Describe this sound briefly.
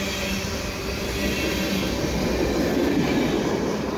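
Freight cars of a long mixed freight train rolling past close up: a steady rumble of steel wheels on rail with clickety-clack as the wheel sets cross the rail joints, swelling and easing as the cars go by.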